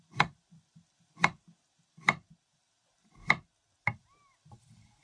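Chef's knife slicing through a peeled raw potato and knocking on a wooden cutting board: five sharp chops, roughly a second apart, the last one lighter.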